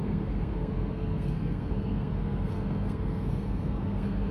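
Steady hum and hiss of the room's air-conditioning unit, an even drone with two constant low tones and no change throughout.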